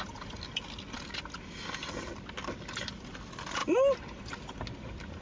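Close-miked eating: a Crunchwrap with corn chips inside being chewed, a string of small crunches and mouth clicks. A hummed 'mm' of enjoyment about three and a half seconds in, rising then falling in pitch, is the loudest sound.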